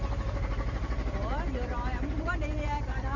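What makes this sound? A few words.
boat engine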